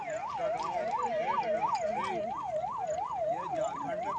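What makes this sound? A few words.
siren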